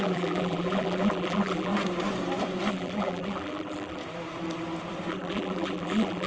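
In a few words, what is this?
model boat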